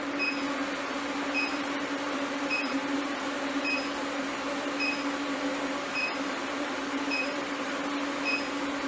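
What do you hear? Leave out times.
Induction forge running while a steel piece in its work coil heats to red heat.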